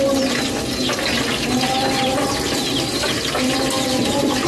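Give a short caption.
Chickens clucking, with many short, high, falling chirps repeating one after another.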